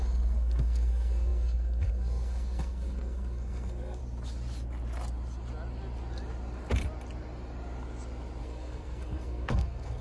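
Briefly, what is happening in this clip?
The 2017 Ford Mustang GT's 5.0-litre V8, heard from inside the cabin.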